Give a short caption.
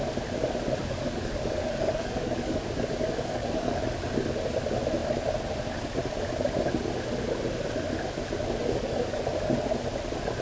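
Steady underwater rumble and hum picked up by a camera submerged in a koi pond, unchanging throughout.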